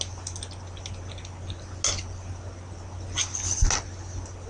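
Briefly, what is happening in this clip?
A few sharp clicks and knocks over a steady low hum and a faint high whine.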